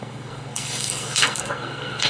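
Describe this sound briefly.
Sharp plastic clicks and snaps in several clusters as a Samsung Galaxy S Vibrant smartphone is handled, its battery fitted and back cover snapped on, over a steady low hum.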